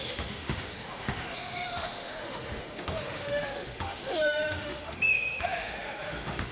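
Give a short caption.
Gym scoreboard buzzer sounding two loud, steady blasts.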